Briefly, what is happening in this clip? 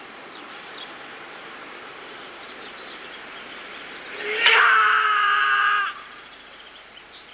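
A kiai shout from a swordsman performing a Jikishinkage-ryu hojo kata.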